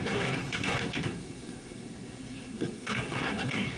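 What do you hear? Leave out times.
A handful of light knocks and clatters of kitchenware being handled, in two bunches, with quiet room tone between.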